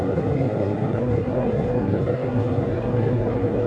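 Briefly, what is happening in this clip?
Steady drone and hiss of a car heard from inside the cabin, with a couple of faint clicks late on.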